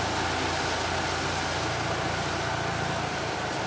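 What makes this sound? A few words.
truck engine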